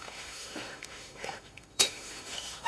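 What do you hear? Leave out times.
Spatula stirring a watery vegetable curry in a metal kadai, scraping around the pan with several sharp clinks against the metal.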